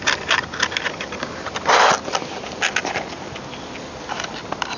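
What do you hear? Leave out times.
Scattered scraping, rustling and clicking from hands handling things.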